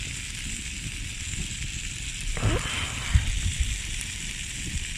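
Campfire of split logs burning with a steady hiss, over a low irregular rumble. A brief rustle about halfway through.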